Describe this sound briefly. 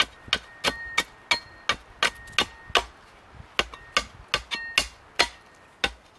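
Small hatchet chopping birch kindling.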